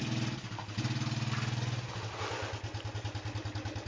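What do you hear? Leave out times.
A Suzuki engine running with a fast, even putter.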